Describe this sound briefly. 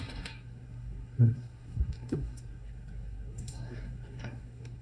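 Light metallic clicks and ticks from a disc-detainer pick turning the rotating discs inside an Abloy Classic padlock while the disc cuts are read off, over a low steady hum.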